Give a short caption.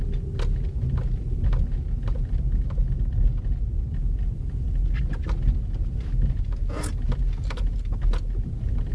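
Car heard from inside the cabin while driving slowly on snowy roads: a steady low rumble of engine and tyres.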